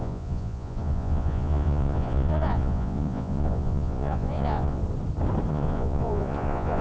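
Wind buffeting the microphone of a camera riding on a moving tandem bicycle: a steady low rumble, with a few brief snatches of voices.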